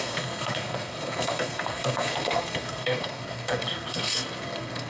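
Slotted metal spoon stirring beef short ribs through thick, hot sauce in a stainless steel pot: scattered clinks and scrapes of the spoon against the pot over a faint sizzle of the sauce. The clinks stop a little after four seconds in.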